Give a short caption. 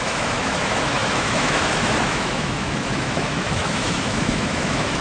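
Sea waves washing onto a beach.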